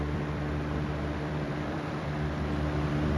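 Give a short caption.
Lakewood model 200 20-inch box fan running: a steady motor hum over a rush of moving air.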